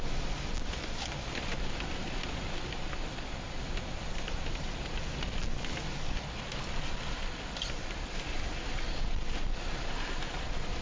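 Thunderstorm rain with wind: a steady, loud rush with a deep low rumble and scattered sharp taps of drops striking.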